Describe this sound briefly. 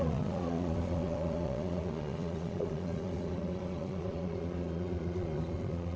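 Mercedes-Benz O345 city bus's diesel engine pulling away.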